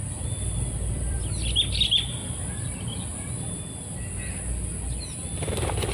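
Sooty-headed bulbul (kutilang) giving a quick burst of sharp chirps about one and a half seconds in, then a brief rustle of flapping wings near the end, over a steady high hiss.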